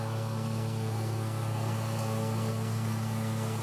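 A loud, steady, low-pitched hum with a stack of overtones, unchanging throughout.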